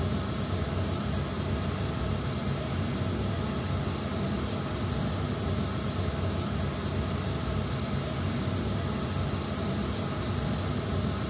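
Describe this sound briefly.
Steady, loud pink-noise test signal played through a PA of JBL SRX815 speakers and a JBL SRX828SP subwoofer, the reference signal for a Smaart measurement and tuning of the system in the room.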